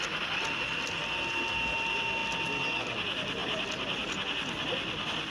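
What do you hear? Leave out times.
H0-scale model train of tank wagons rolling past on the layout's track, the wheels making a rapid, even clicking.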